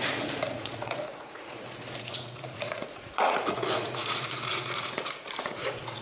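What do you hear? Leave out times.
Dog eating from a hand-held bowl: small wet licking and chewing clicks.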